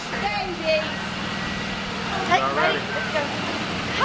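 Indistinct voices talking over a steady low hum of street traffic.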